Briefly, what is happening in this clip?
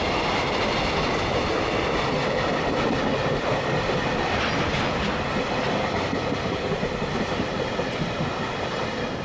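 A long JR Freight container train's flatcars rolling past close by, wheels clicking and clacking over the rail joints with a steady rumble and a faint high ringing from the wheels and rails.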